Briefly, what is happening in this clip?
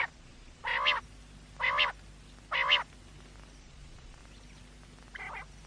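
Quail calling.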